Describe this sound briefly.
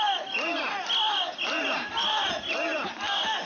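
Mikoshi bearers chanting rhythmic shouts in unison as they carry the portable shrine, with hand claps keeping time among the crowd.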